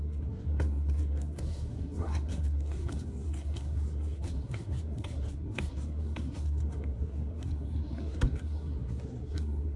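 Hex screwdriver turning and tightening screws into a plastic RC-car motor mount: small irregular clicks and scrapes of the driver and screw, with one sharper click about eight seconds in, over a steady low hum.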